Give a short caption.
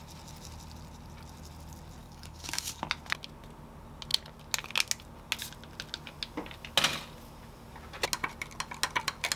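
Hands in thin plastic gloves mixing soy-milk noodles and cabbage in a glass bowl.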